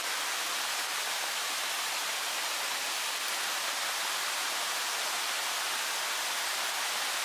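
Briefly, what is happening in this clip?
Mountain stream rushing over rocks in small cascades: a steady, even rush of water with no pauses or changes.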